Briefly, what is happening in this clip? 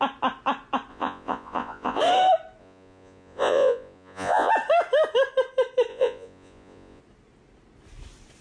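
A person laughing hard.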